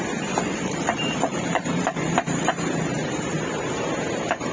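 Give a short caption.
Cleaver chopping meat on a wooden block.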